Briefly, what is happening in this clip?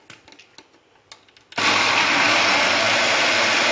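A few light clicks and knocks.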